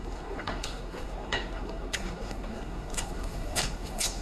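Close-miked eating sounds: a wooden spoon scooping fried rice in a glass dish and sharp wet mouth clicks of chewing, scattered through, with the two loudest clicks close together near the end.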